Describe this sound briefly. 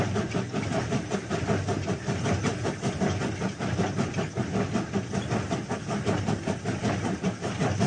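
Railway track-laying machine running steadily, a continuous mechanical din without pauses.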